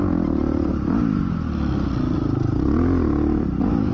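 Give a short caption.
Dirt bike engine ridden hard off-road, its pitch constantly rising and falling as the rider works the throttle and gears.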